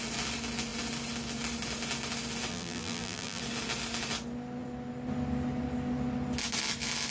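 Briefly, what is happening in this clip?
Electric arc welding on the steel tube of a go-kart frame.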